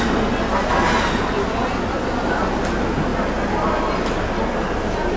Market atmosphere, indoor hall
Ambiance de marché, dans une halle
Juvisy-sur-Orge, France, October 2017